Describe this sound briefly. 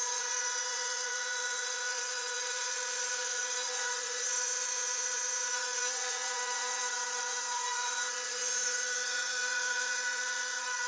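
Rotary tool mounted as the spindle of a small CNC mill, running with a steady high-pitched whine while its 2 mm two-flute end mill cuts into chipboard, with the hiss of the cut underneath.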